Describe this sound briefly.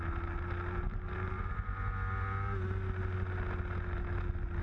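Middleweight superbike engine heard onboard at race speed under heavy wind rush. The engine note sags with the throttle closed through braking and a corner.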